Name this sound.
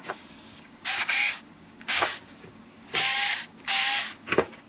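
wire brush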